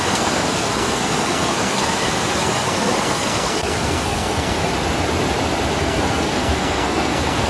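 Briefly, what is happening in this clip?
Rushing mountain stream tumbling over rocks and small rapids, a steady loud rush of water.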